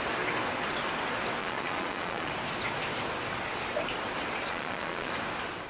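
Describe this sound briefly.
Heavy tropical-storm rain falling steadily.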